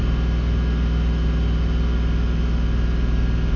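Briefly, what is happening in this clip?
2002 Subaru Outback's flat-six engine idling steadily while it is held at operating temperature to bleed the cooling system after a coolant refill.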